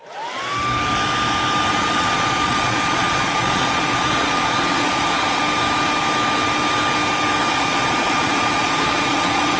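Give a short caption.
Handheld hair dryer blowing steadily, its motor whine rising as it spins up, drying freshly airbrushed paint on a lure.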